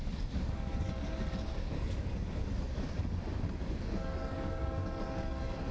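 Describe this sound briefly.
Illinois Central freight train's covered hopper cars rolling past close by, with a steady heavy rumble and wheel clatter on the rails. Over it the locomotive's multi-tone horn sounds, fainter than the cars.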